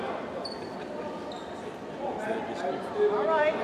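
A basketball being bounced on a hardwood gym floor, a player dribbling at the free-throw line before shooting, over spectators' voices.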